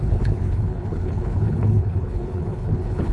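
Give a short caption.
Steady low road and tyre rumble inside the cabin of a 2020 Tesla Model 3 driving along a town street. There is no engine note, since the car is electric.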